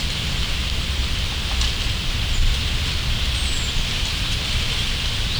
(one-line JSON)
{"title": "Schönbuch Nature Park, Heuberger Tor - Schönbuch Nature Park in early autumn", "date": "2019-09-17 17:00:00", "description": "Naturpark Schönbuch im Frühherbst: Wind bewegt trockene Kastanienblätter im Baum und auf dem Boden, Vogel klopft gegen Baumrinde. Seltene 5 Minuten ohne Flugzeug-Geräusch.\nSchönbuch Nature Park in early autumn: Wind moves dry chestnut leaves in the tree and on the ground, bird knocks against tree bark. Rare 5 minutes without aircraft noise.", "latitude": "48.55", "longitude": "9.03", "altitude": "471", "timezone": "Europe/Berlin"}